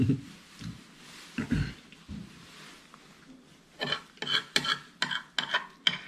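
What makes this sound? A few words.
fork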